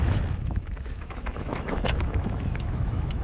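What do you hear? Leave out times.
Wind buffeting the microphone over the rolling rumble of a mountain bike descending a dirt trail, with many quick clicks and rattles from the bike over bumps.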